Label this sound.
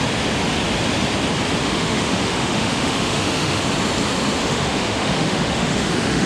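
creek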